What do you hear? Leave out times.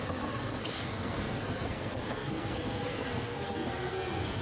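Electric commuter train moving along the platform, its wheels clattering over rail joints, with a faint whine that falls gently in pitch.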